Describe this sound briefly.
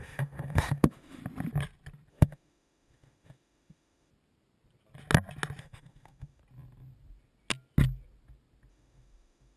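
Hands working hoses and cables in a jet ski's engine bay: irregular clicks, knocks and rustling, in two busy bursts.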